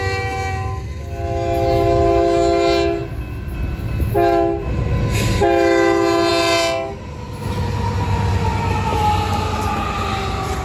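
Horn of a pair of rebuilt Union Pacific C44ACM diesel locomotives sounding a chord in a long blast, a short blast and a long blast, over a steady engine rumble: the end of the long-long-short-long grade-crossing signal. After the last blast a whine falls steadily in pitch as the locomotives pass.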